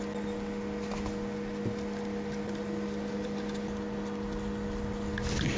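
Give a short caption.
A steady hum of several fixed tones.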